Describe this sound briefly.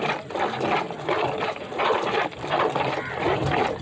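Hand-milking a cow into a steel bucket: milk squirting into the pail in a quick steady rhythm of short strokes, one after another.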